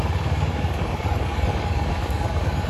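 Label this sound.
engine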